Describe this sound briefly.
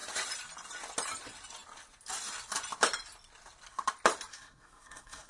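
Broken glass being ground and shuffled, with irregular clinks and crunches of shards against each other, some sharper and louder than the rest.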